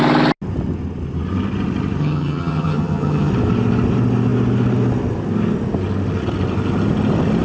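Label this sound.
truck engine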